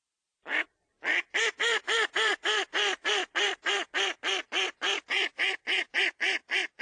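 A fast, evenly spaced run of about twenty duck quacks, roughly three a second, after a single opening quack, growing slightly fainter toward the end.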